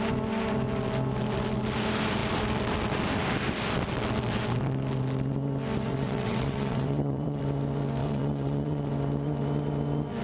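DJI Phantom 2 quadcopter's motors and propellers humming steadily with several held tones, over wind rushing on the camera's microphone. The hum shifts in pitch about halfway through and breaks off shortly before the end.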